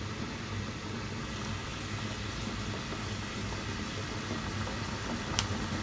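Water at a rolling boil in a small metal saucepan on a gas burner: a steady bubbling hiss. A single sharp click comes near the end.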